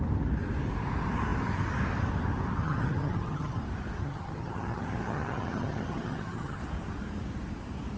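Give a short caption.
An airplane passing overhead.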